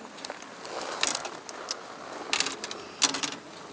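Fishing rods and baitcasting reels clattering against one another and the boat as they are handled: three short bursts of clicks and knocks, about a second apart.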